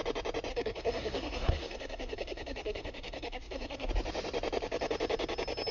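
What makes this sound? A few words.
spirit box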